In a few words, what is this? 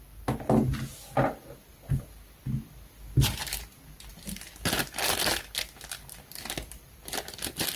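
plastic bag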